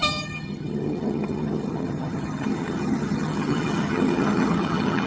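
Miniature railway locomotive sounding a short two-note horn toot, the second note lower. Then comes a steady rumble of the train's wheels on the track, growing louder as the loaded passenger carriages run close past.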